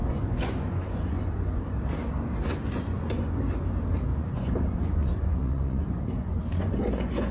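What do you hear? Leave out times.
Scattered light clicks and taps of fingers handling an empty tin can, pressing a piece of craft foam inside its rim, over a steady low hum.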